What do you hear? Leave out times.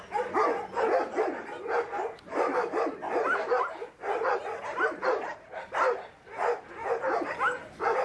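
Several dogs barking and yipping without pause, the short calls overlapping one another.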